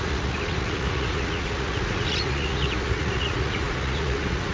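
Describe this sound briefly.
Outdoor ambience: a steady low hum and rumble with many short, high chirps scattered throughout.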